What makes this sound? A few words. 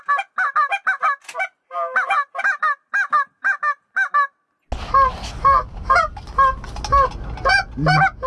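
geese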